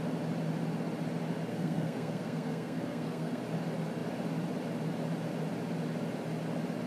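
Steady low hum under an even hiss: constant background machine or room noise.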